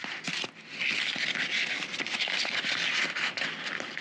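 Clear plastic packaging crinkling and crackling irregularly as it is handled and pulled open to get at a metal nail file.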